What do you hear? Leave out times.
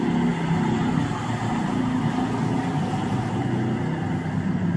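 Motor vehicle running: steady engine and road noise.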